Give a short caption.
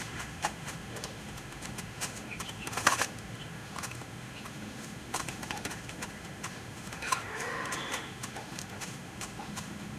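Month-old chicks in a wire cage pecking at a plastic-bottle feeder, giving irregular light taps and clicks.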